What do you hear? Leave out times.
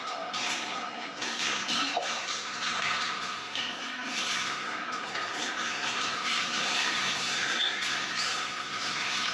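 A George Rhoads rolling-ball sculpture running: balls keep clattering and knocking along its wire tracks and lifts, and set off short metallic bell and chime tones at many different pitches, one after another.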